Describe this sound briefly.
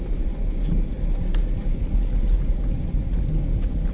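Wind buffeting a moving action camera's microphone: a steady low rumble that rises and falls, with a few faint clicks.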